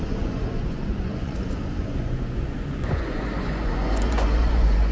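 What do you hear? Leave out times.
Urban street traffic.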